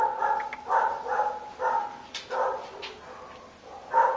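A dog barking in a run of short, pitched barks, then a pause and one more bark near the end.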